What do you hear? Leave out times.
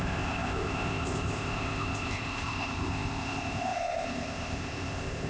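Seibu 30000 series electric train slowing under braking.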